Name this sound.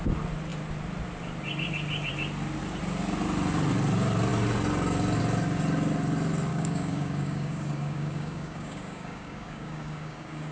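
mechanical drone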